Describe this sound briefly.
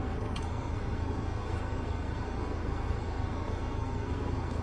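Steady low rumble and hiss of a running car, heard from inside its cabin.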